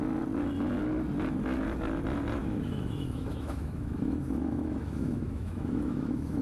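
Motorcycle engine running steadily while riding, its note wavering slightly, over a low road rumble.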